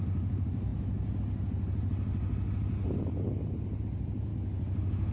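A steady, low engine drone with an even hum, running without change.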